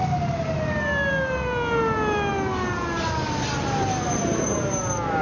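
A siren wailing: after a quick rise its pitch falls slowly over about six seconds, then starts to climb again at the very end. The low running of passing cars' engines sits underneath.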